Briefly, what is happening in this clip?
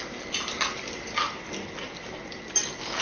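Forks clinking and scraping on ceramic plates as noodles are eaten: a scatter of short, light clicks at irregular intervals.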